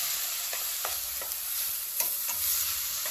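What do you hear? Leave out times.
Grated onion sizzling as it fries in hot oil in a pan while it is stirred, with a couple of sharp clicks of the stirring utensil against the pan. The onion is being cooked only lightly, not browned, as the base of a kofta gravy.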